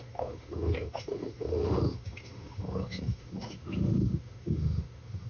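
Kitten purring faintly, in low rumbling spells of about half a second that break off and start again with each breath. A few light clicks are scattered through it.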